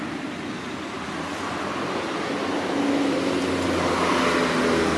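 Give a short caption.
Road traffic: vehicles passing one after another, each rising and fading, the last with a low engine hum.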